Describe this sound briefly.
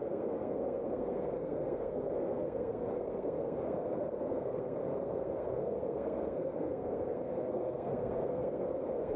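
Raptor 1600 RC plane in flight, heard from its onboard GoPro: a steady rushing drone of airflow mixed with the electric motor and propeller.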